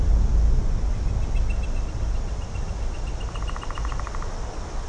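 Outdoor ambience: a loud, uneven low rumble with faint bird calls over it. The calls are a string of high chirps that quicken over about three seconds, with a short rapid trill near the middle.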